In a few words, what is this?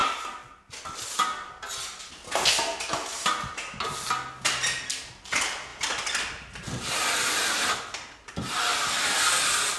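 drywall trowel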